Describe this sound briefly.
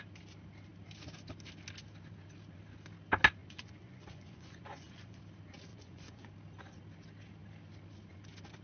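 Hands pressing and stretching oiled bread dough flat on baking paper: rustles of the paper and soft slaps of fingers in the dough, in two spells.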